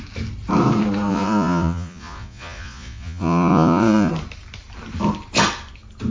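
Corgi puppy growling in three drawn-out growls while biting and tugging at an exercise bike's pedal. A sharp click comes near the end.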